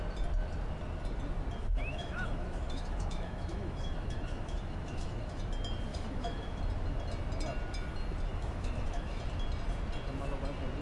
Zakopane, Pod Reglami touristic trail - sheep bells
a flock of sheep grazing, playing their bells, shepherd calling to them, tourists passing by
16 September 2011, ~13:00